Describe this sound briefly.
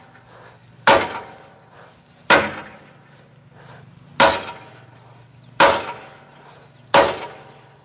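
Sledgehammer striking a bolt set against a semi truck fifth wheel's mounting pin to drive the pin out of its bracket.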